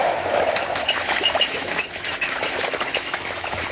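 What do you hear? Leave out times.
Rustling and splashing of a hunting dog working through wet reeds and shallow water.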